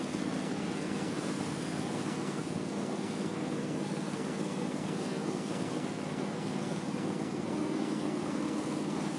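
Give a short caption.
Engine of a narrow wooden river boat running at a steady speed under way, an even hum with the rush of water and wind over it.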